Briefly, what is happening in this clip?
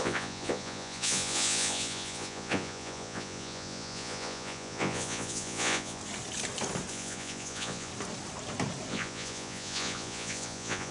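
Scrubbing brush being worked along the mesh groove of a screen-door frame under a garden hose, cleaning it: short scrubbing strokes in bunches, over a steady hiss.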